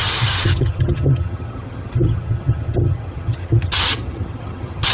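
Short blasts of compressed air hissing from an air spray gun as its trigger is pulled: one about half a second long at the start, a brief one about four seconds in and another near the end. Dull handling knocks from the hose and inline regulator come in between.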